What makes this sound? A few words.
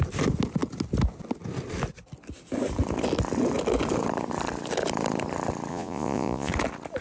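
cardboard rustling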